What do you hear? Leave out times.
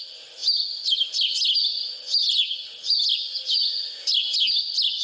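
A dense chorus of many small birds chirping rapidly and without pause.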